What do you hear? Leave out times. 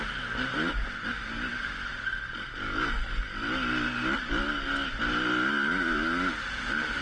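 Enduro dirt bike engine heard on board while ridden hard, revving up and falling back again and again as the rider accelerates and shifts along a dirt track.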